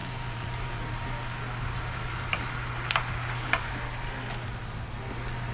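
Butter and brown-sugar caramel sauce sizzling in a stainless skillet as banana pieces are tipped in and stirred with a wooden spoon, with a few light knocks of the spoon and fruit against the pan. A steady low hum runs underneath.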